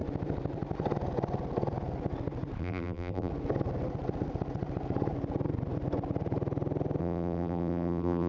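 Honda ATV's single-cylinder engine running while riding across the ice, with a fast, even pulsing. In the last few seconds the engine note steadies and rises slightly as it picks up speed.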